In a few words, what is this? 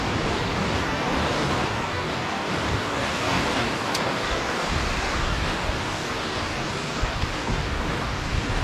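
ocean waves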